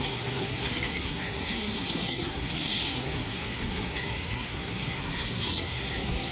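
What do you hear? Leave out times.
A steady chorus of insects calling, with short bird chirps now and then.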